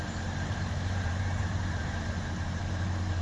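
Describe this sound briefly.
Cruise ship's engines running as it moves off down the creek.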